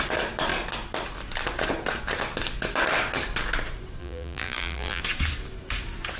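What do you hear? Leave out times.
Tarot cards being shuffled by hand.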